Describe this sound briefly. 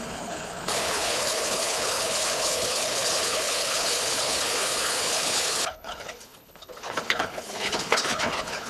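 A power tool runs steadily.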